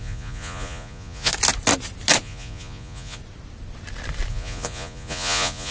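Silver adhesive tape pulled off its roll in a few short, sharp rips about two seconds in, then a soft rustle near the end as the strip is rubbed down over the seam between two foam sheets.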